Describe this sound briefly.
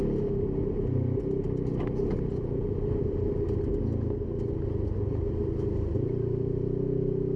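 Polaris RZR XP 1000 UTV's twin-cylinder engine running under way at a fairly steady pitch.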